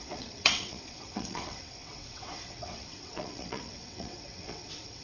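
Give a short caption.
Plastic bag crinkling and rustling while pieces of marinated mutton are lifted out by hand, with small wet squishes and knocks at irregular intervals.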